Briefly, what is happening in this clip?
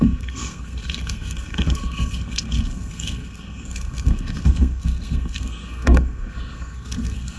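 Fillet knife cutting through a catfish on a wooden board, with scattered taps and knocks of the blade and fish against the wood.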